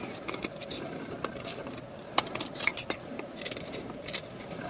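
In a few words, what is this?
fire drill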